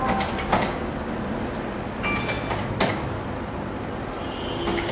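Handling noise from an Air Jordan 4 Denim sneaker being turned over in the hands: scattered light clicks and rustles, with a few brief high tones.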